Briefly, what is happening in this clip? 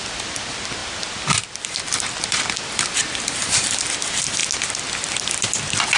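Small scattered clicks and taps of gloved fingers and a metal heart-shaped cutter working a metal tin of set gelatin.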